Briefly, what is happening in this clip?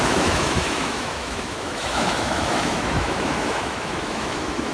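Sea waves washing and foaming over shoreline rocks, swelling and ebbing, with wind buffeting the microphone.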